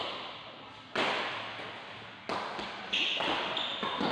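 Badminton rally: sharp smacks of rackets hitting the shuttlecock about once a second, each ringing out in the reverberant hall, with high shoe squeaks on the court floor near the middle.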